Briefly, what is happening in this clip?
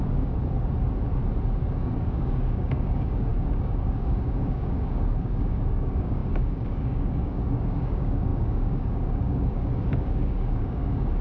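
Steady road noise of a car driving at highway speed: a low, even rumble of tyres and engine.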